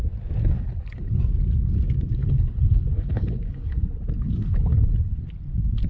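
Steady low rumble of wind and sea around a small outrigger fishing boat, with scattered light clicks and knocks from handling on board.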